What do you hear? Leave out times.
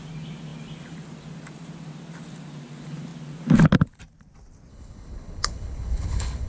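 Handling noise from a baitcasting rod and reel during a cast.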